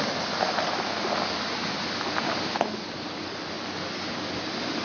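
Toyota HiAce camper van driving slowly toward the microphone over a gravel track, its tyres crunching on loose stones against a steady rushing noise. A low engine hum comes in about halfway through and grows slightly louder as the van draws closer.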